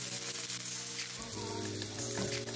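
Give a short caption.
Chopped celery, garlic, bell peppers, onion and chicken pieces sizzling in oil in a stainless steel frying pan as they are stirred, with scattered sharp clicks of the utensil against the pan.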